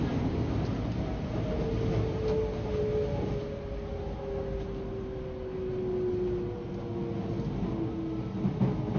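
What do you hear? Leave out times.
Toei 5300 series train's Mitsubishi GTO-VVVF inverter and traction motors heard from inside the car as it slows: several whining tones glide steadily down in pitch.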